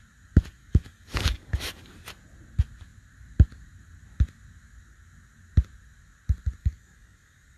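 Soft, irregular thumps and taps of a phone being handled with its microphone against cloth, about a dozen over several seconds, with a brief cluster near the end, over a faint steady hiss.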